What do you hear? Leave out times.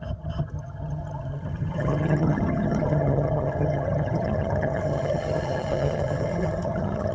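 Underwater sound on a scuba dive: a steady muffled rumble and hum with gurgling water.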